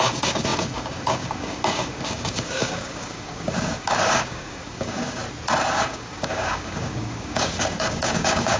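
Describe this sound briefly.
Pencil drawing on paper: faint, irregular scratching strokes.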